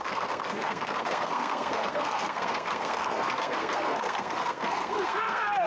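Dense, unbroken clatter of many Camargue horses' hooves on an asphalt road as a tightly packed group of riders moves along, with shouting voices of people running beside them.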